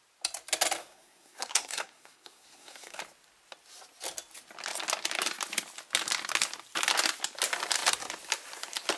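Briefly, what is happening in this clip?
Clear plastic bag crinkling and rustling as it is handled, with sharp clicks.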